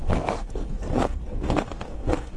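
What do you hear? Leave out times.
Close-miked crunching and chewing of shaved ice coated in matcha powder: a dense, irregular run of crackly bites.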